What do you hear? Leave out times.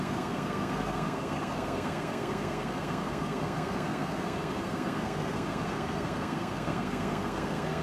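JCB backhoe loader's diesel engine running steadily while its backhoe digs, with a steady high whine over the engine note.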